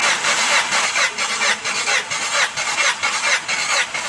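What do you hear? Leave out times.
Skoda Superb petrol engine cranking on its starter motor without firing, an even rhythmic chugging, for a compression test with a gauge screwed into a spark-plug hole.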